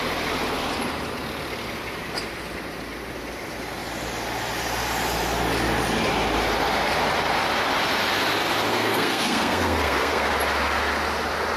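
Romanian passenger coaches rolling slowly over station tracks, the wheels rumbling, under a low steady engine drone from the locomotive. The rumble swells and is loudest about nine seconds in, as the last coach passes.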